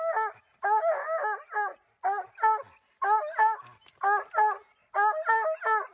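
Coonhounds barking treed at the base of a tree, the bay that tells the hunters a raccoon is up it. The barks come in quick bursts of three or four, about one burst a second.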